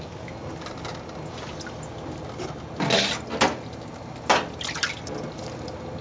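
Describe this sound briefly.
Water sloshing and dripping as raspberries are swirled by hand in a steel bowl of water and scooped out with a mesh strainer.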